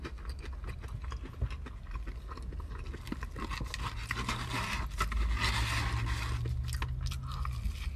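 Close-miked chewing and crunching of food, with many small wet clicks. A low steady hum runs through the second half.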